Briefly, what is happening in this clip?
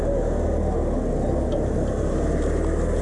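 Wind rumbling over the microphone of a bike-mounted action camera while riding, a loud, steady low rumble with road and traffic noise underneath.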